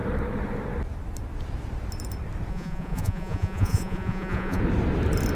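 A passing car's hum from a road bridge stops about a second in, leaving a low steady outdoor rumble with a few short, faint high clicks.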